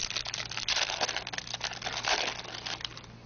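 Trading cards being handled and flipped through by hand: a quick run of paper rustles and clicks that dies down near the end.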